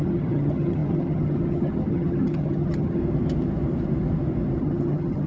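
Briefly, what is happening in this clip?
Steady, loud cabin noise inside a Boeing 737 airliner in cruise: an even, low rush of engine and airflow noise that does not change.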